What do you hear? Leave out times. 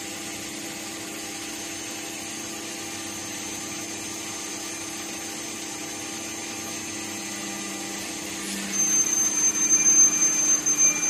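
Mitsubishi 1050-ton plastic injection molding machine running with a steady low hum.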